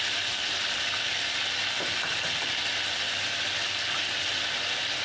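An egg frying in a pan of foaming butter: a steady, even sizzle, with a faint tick or two about two seconds in.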